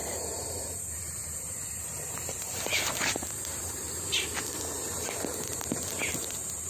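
Steady high-pitched drone of insects, with a few sharp clicks and short scrapes about two and a half seconds in and again around three and a half to five and a half seconds in.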